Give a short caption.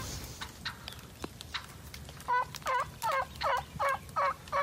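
A wild turkey yelping.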